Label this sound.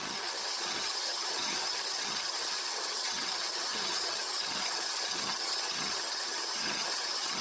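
power scraper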